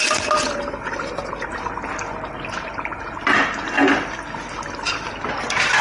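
Pieces of meat tipped into a pot of bubbling tomato soup, splashing with a clink in the first half second. A metal ladle then stirs and knocks in the pot a few times, over the steady bubbling of the simmering soup.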